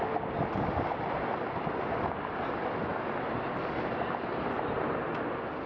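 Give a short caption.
Jet airliner engines running on the airfield.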